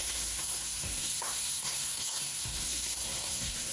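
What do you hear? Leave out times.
Frozen mixed vegetables sizzling in a hot non-stick frying pan, with a spatula scraping and tapping against the pan in irregular strokes as they are stir-fried.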